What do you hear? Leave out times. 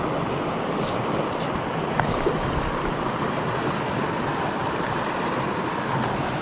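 Shallow creek water running over rocks, a steady rush.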